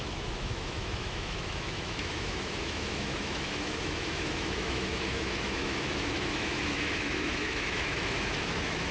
Kapelstraat, Rotterdam, Netherlands - Thunderstorm
Thunderstorm and rain. Recorded with a Dodotronic parabolic stereo.
Zuid-Holland, Nederland